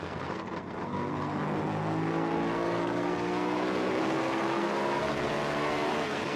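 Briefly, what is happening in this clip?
Twin-cylinder race motorcycle engine heard from the bike's onboard camera, accelerating hard down a straight.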